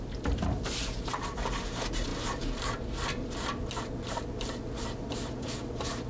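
A hand rubbing briskly back and forth over the side of a plastic model freight car, in quick even strokes about four a second, wiping off paint loosened with window cleaner. There is a low knock just before the rubbing starts.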